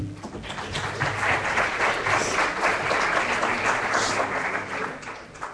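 Audience applauding: a dense spread of many hands clapping that builds about half a second in and dies away near the end, after a brief low thud at the very start.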